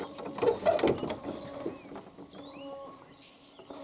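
Knocks and clicks of the pigeon loft's wooden door being shut and fastened, packed into the first second or so. After that, small birds chirp faintly.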